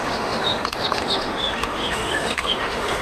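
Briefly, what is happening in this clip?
Songbirds chirping, many short high calls scattered throughout, over a steady rush of background noise.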